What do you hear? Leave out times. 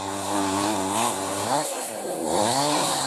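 Tuned-up New West 588 two-stroke chainsaw cutting hardwood at high revs, its engine pitch dipping and recovering several times as the chain bites into the wood and eases off.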